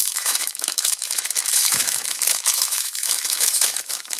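Shiny plastic blind-bag packet crinkling and rustling as it is opened by hand, with a clear inner plastic bag pulled out, full of small crackles.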